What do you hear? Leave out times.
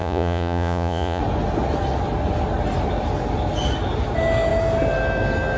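Kawasaki Heavy Industries C151 metro train heard from inside the car while running: a steady rumble of wheels on rail with a faint whine that slowly falls in pitch.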